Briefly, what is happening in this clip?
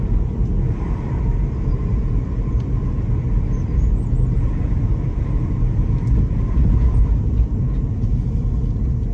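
Steady low rumble of a car driving along at road speed, heard from inside the cabin.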